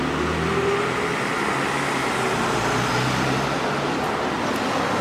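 Road traffic on a town street: a steady wash of passing cars, with an engine's low hum during the first few seconds.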